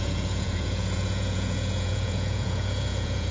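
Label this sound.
tractor engine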